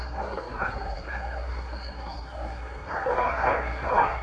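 Dogs barking and yipping in short, scattered calls over a steady low rumble.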